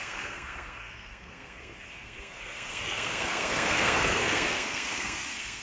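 Sea surf washing up on a sandy beach: a steady hiss of breaking waves, with one wave swelling from about two and a half seconds in, loudest just past the middle, then ebbing away.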